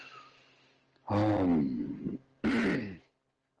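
A man clears his throat with a voiced, rough sound lasting about a second. Then, near the end, he lets out a short breathy sigh.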